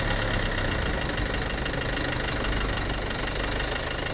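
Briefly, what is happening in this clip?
Mercedes-Benz OM651 2.1-litre four-cylinder twin-turbo diesel running under light load as the car drives off slowly, heard close up from inside the engine bay. The engine is still cold from a cold start. Its note rises and falls a little as the revs change.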